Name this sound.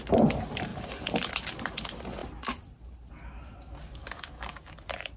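wrapper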